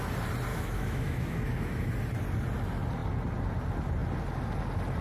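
Steady road and engine noise heard inside a moving car's cabin.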